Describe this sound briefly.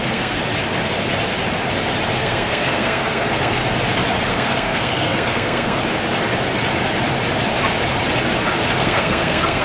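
Double-stack container freight wagons rolling past close by: a steady, continuous noise of wheels running on the rails.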